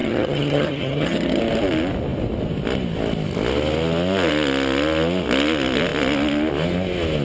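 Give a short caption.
Motocross bike engine revving hard.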